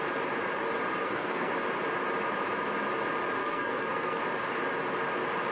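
Steady room tone: an even hiss with a faint hum, no speech.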